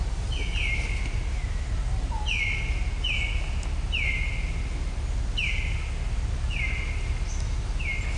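A bird calling over and over, about once a second: each call is a short whistled note that slides down and then holds briefly. Under it runs a steady low outdoor rumble.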